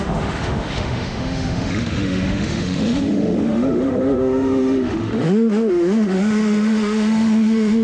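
Motocross bike engine heard from on board at racing speed, revving up and down as the rider accelerates, with a dip and climb about five and a half seconds in before it holds a steadier high note.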